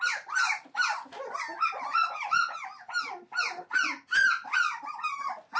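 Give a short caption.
Three-week-old Entlebucher Mountain Dog puppies whining and yelping, many short high calls overlapping one another.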